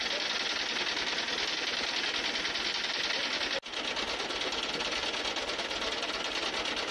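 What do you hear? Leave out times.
A heavy machine's engine running steadily with a fast, even clatter.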